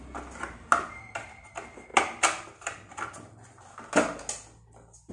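Hands handling a smartphone box's cardboard accessory tray: irregular taps, knocks and scrapes of paperboard, with several sharper knocks about a second and one and a half seconds in.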